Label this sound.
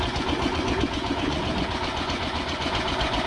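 boat engine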